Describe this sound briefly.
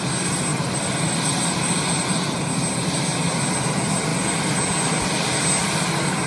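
Sea King rescue helicopter's turbine engine spooling up on the ground before the rotors turn.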